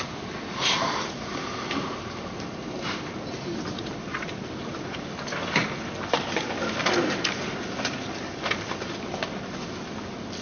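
Hushed room with a seated audience: faint room tone dotted with small clicks, knocks and rustles, with a brief louder rustle about half a second in and a cluster of small sounds a little past the middle.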